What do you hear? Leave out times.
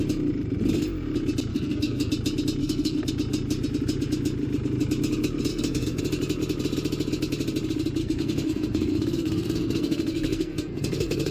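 Maico 700's big single-cylinder two-stroke engine running at low speed on a dirt bike.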